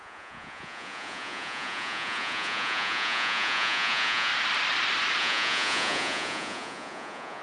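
A wave breaking and washing up a shingle beach: a hiss of surf over pebbles that swells for a few seconds, then eases off as the water draws back.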